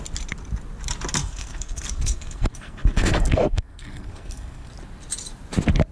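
A large bunch of keys jangling and clicking while a key is turned in a door's deadbolt lock, with two louder bumps of handling, about three and five and a half seconds in.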